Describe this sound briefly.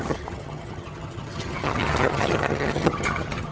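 Jeep Wrangler JKU Rubicon's engine running at low revs as it crawls up a steep trail of large loose rocks, with scattered sharp clicks and knocks of rock under the tyres.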